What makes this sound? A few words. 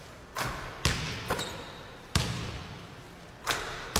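basketball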